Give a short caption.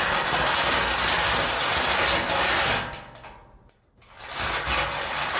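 Empty steel barrels being banged, scraped and rolled, a fast run of ringing metal hits and scrapes with a lot of reverberation.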